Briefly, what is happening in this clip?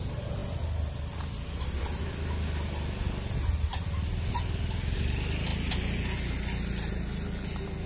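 Steady low rumble of a small motor vehicle such as a motor scooter.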